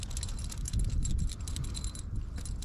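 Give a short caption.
Strong wind buffeting the microphone, a low rumble, with many small clicks and rattles over it.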